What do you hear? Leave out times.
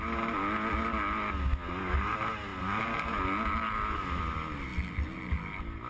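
Dirt bike engine under hard throttle, its revs climbing and dropping back again and again through the gears.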